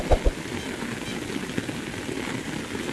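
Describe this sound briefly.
Very heavy rain falling steadily on a road, grass and puddles, an even dense hiss.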